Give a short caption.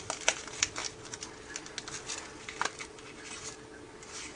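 Paper being folded and creased by hand: scattered crisp crackles and rustles.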